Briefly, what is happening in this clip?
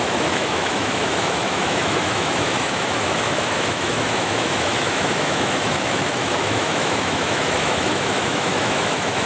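Mountain stream rushing over rocks and small waterfalls: a loud, steady rush of water with no break.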